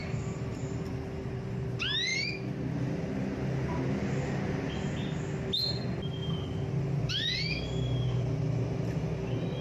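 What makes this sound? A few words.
canary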